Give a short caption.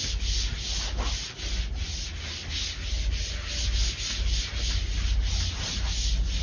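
Writing board being wiped with a duster.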